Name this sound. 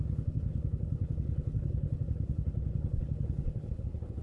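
motorcycle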